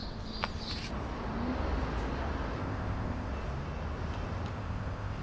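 Steady low rumble of road traffic. For about the first second it is overlaid by high, repeated chirping pulses that cut off suddenly.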